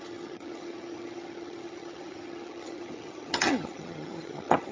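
A steady low hum with two sharp knocks, the first and loudest about three and a half seconds in, the second about a second later.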